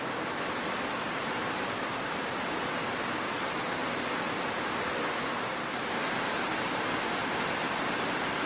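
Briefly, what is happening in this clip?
A steady, even rushing hiss with no pauses.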